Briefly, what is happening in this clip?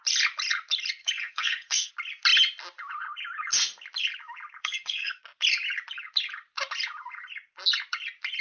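Budgerigar chatter.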